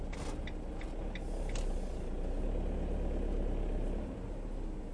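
A motorhome's engine and tyres running at low speed as it rolls across a car park, heard from inside the cab, with a run of light ticks in the first two seconds. The running grows louder from about two seconds in and eases off about four seconds in.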